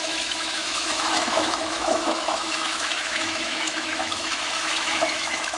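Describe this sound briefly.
Flushometer-valve flush of a 1950s Crane Santon toilet.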